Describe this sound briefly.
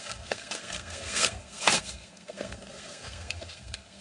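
Rustling and small clicks and knocks of items being handled and taken out of a floral fabric cosmetics pouch.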